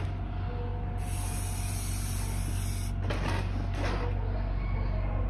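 Pencil scratching lines onto plywood: a short stroke at the start and a couple more about three seconds in. Under them is a steady low hum.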